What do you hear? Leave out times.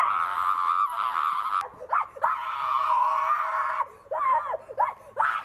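A boy screaming.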